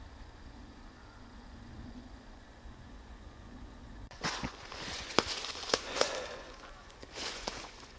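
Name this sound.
goose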